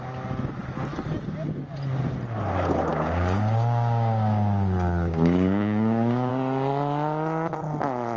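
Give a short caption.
Peugeot 107 rally car engines revving hard on a gravel stage.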